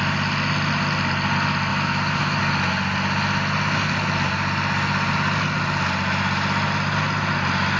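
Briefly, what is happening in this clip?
John Deere 8410 tractor's six-cylinder diesel engine running steadily under load, with the New Holland BB9080 big square baler working behind it, picking up and baling corn stalks.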